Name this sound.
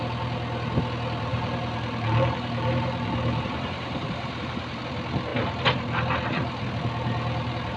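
backhoe loader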